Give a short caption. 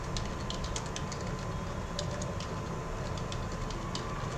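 Computer keyboard keys clicking in irregular runs as a command is typed, over a steady low hum with a faint steady whine.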